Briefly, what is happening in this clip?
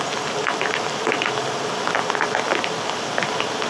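Gray squirrel cracking and chewing seeds and nuts.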